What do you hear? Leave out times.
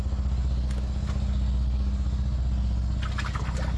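An engine running steadily.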